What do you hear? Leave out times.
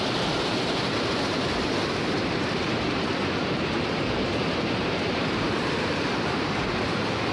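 Whitewater mountain river rushing over rocks just below a log crossing, a steady roar of rapids.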